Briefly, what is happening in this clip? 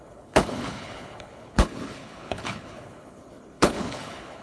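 Aerial consumer fireworks.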